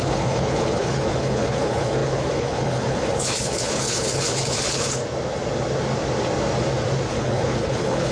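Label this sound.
welder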